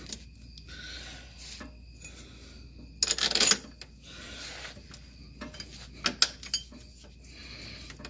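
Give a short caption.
Metal clinks, taps and rubbing as a billet aluminum rear motor mount and its bolts and spacer are worked into place by hand.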